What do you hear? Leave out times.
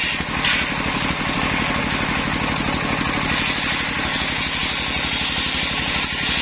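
Engine-driven circular sawmill running steadily while its large blade rips a waru log lengthwise.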